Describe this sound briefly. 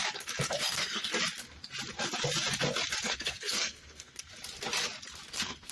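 Plastic bag of baby carrots rustling and crinkling in irregular bursts as the carrots are shaken out of it into a slow cooker.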